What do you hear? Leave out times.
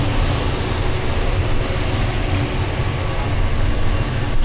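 Steady low rumble of a taxiing Airbus A321neo's Pratt & Whitney PW1100G geared turbofans, heavily buffeted by gusty wind on the microphone. A few faint high chirps run in short series.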